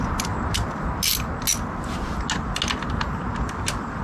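Irregular sharp clicks and clinks from hand tools and parts being handled during motorcycle rearset fitting, with a short scraping burst a little over a second in and a pair of quick clicks near three seconds, over a steady faint hiss.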